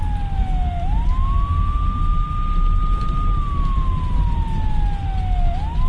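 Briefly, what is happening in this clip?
Police siren wailing in slow cycles.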